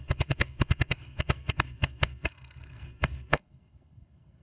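Full-auto pellet gun firing in short rapid bursts of about ten shots a second, with brief pauses between bursts. The firing stops about three and a half seconds in.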